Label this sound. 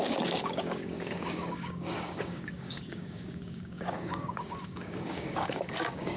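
birds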